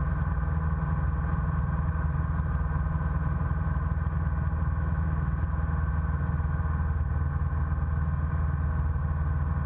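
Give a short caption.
Light single-engine propeller airplane in cruise flight, its engine and propeller droning steadily and evenly, heard from inside the cockpit.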